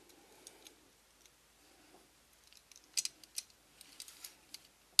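Small clicks and taps of a die-cast toy car's metal base and body being fitted and pressed together by hand, scattered through the second half, with one sharp click a little past four and a half seconds in.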